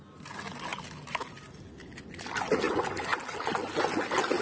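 Water splashing and sloshing as a muddy toy is scrubbed by hand under the water, growing louder about halfway through.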